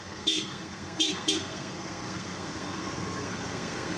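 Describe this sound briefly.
A convoy of 4x4 off-road vehicles driving past on a gravel road, engines running steadily.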